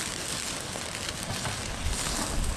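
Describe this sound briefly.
Wood campfire crackling, with scattered sharp pops over a steady hiss.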